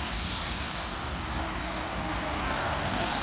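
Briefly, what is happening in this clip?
Road vehicles hissing past one after another on wet pavement, each a long swell of tyre spray, over the steady rumble of a freight train's empty tank cars rolling by.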